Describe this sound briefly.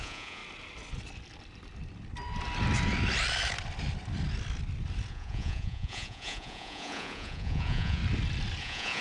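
Electric motor and gears of a Tamiya M-05L radio-controlled car whining as it drives on asphalt, the pitch rising and falling in several surges as it speeds up and slows, over a low rumble.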